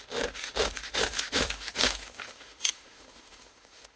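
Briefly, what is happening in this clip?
Dry firewood being worked with a blade to start a campfire.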